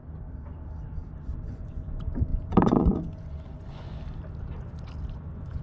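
Hands working the innards out of a filleted striped bass carcass on a plastic cutting board. There is one brief loud burst of noise about two and a half seconds in, over a steady low hum.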